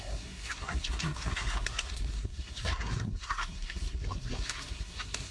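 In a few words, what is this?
fish splashing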